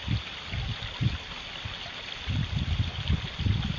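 Shallow stream trickling through mud, under an irregular low rumble, with a brief pair of short high chirps near the end.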